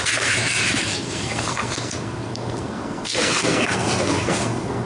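Sheets of scrapbook paper rustling and crinkling as they are lifted, shuffled and restacked by hand, with a louder rustle at the start and another about three seconds in.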